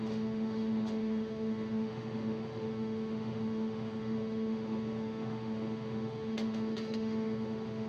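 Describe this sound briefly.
Steady machine hum.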